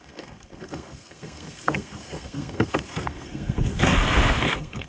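Horse-drawn sleigh moving over snow: scattered soft crunches and knocks of hooves and sleigh runners on the snow. About four seconds in there is a louder rushing noise of wind on the microphone, lasting under a second.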